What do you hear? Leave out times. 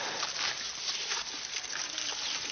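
Irregular rustling and crinkling as elephant food parcels of boiled wheat and salt are wrapped and twisted by hand.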